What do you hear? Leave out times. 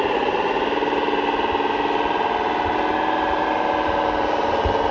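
Radio-controlled hydraulic construction models running.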